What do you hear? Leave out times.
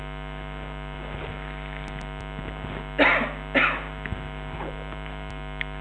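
Steady electrical mains hum on the recording.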